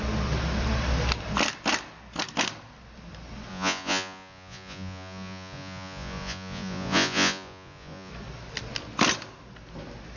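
Pneumatic impact wrench fired in about five short bursts, loosening the 1¼-inch nuts on a gate valve's stem seal housing. A low steady drone cuts off just before the first burst.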